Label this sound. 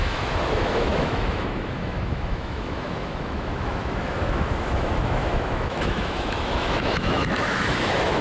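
ocean surf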